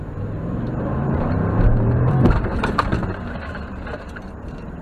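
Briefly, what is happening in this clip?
Pickup truck's engine revving up as it pulls away from a stop.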